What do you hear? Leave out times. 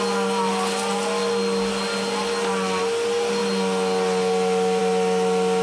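Bissell Helix upright vacuum cleaner running steadily as it is pushed over carpet, its motor giving a constant, even hum.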